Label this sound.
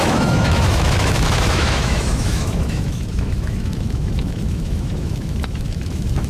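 gunfire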